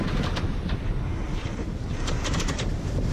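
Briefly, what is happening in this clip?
Wind buffeting the microphone on the deck of a catamaran under sail, over the rush of sea water along the hulls.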